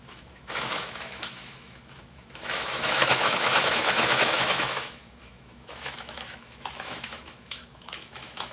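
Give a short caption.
Plantain chips being chewed, a run of irregular crisp crunches.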